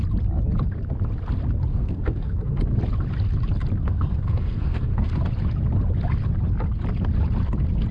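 Wind buffeting the microphone in a steady low rumble, with small waves slapping and splashing irregularly against a fishing kayak's plastic hull on choppy sea.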